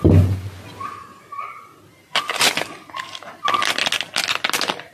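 A soft thump about a quarter second in, then a plastic Cadbury Gems sweet packet crinkling in the fingers, on and off through the second half.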